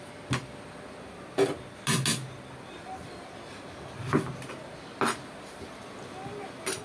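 Kitchen knife chopping a long Chinese eggplant on a plastic cutting board: about eight separate knocks at irregular intervals, the loudest pair close together about two seconds in.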